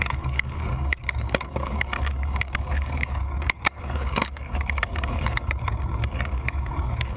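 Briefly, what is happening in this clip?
Wind buffeting the microphone of an action camera on a moving bicycle, a steady low rumble, with frequent small rattles and knocks from the bike and camera mount jolting over the rough tarmac.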